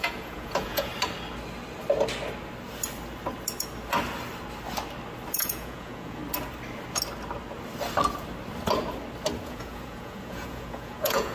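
Socket ratchet and a wrench working the gauge-wheel arm bolt and threaded bushing on a corn planter row unit: irregular metallic clicks and clinks, the loudest about three and a half seconds in.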